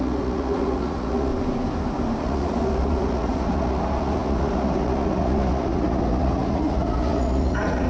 Schönhauser Allee, Berlin, Deutschland - Schönhauser Allee S-Bahn Station
For my multi-channel work "Ringspiel", a sound piece about the Ringbahn in Berlin in 2012, I recorded all Ringbahn stations with a Soundfield Mic. What you hear is the station Schönhauser Allee at noon in June 2012.